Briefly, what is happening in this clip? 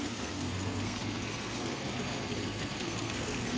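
Steady rain falling on dense leafy vines, an even hiss of drops.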